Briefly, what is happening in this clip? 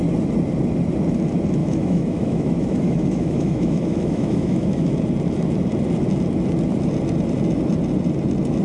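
Steady low rumble of a jet airliner's engines and airflow, heard inside the passenger cabin in level flight.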